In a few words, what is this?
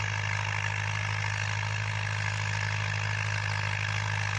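tractor engine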